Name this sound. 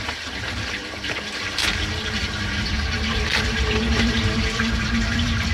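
handling noise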